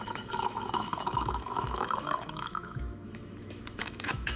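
Hot cocoa pouring from a plastic MRE hot beverage bag into a cup, a thin stream for about three seconds. Then come a few sharp drips and light taps.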